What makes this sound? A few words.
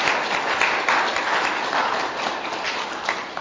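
applause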